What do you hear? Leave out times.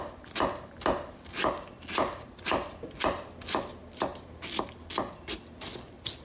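Kitchen knife dicing peeled mango on a wooden cutting board.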